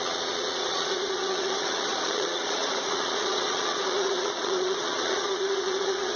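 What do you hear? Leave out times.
Wet vacuums running steadily while sucking up floodwater: a constant motor whine over a rushing hiss.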